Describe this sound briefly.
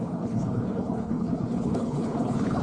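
A 20 hp Honda four-stroke outboard motor running steadily and purring at idle, in gear and pushing the inflatable boat along slowly.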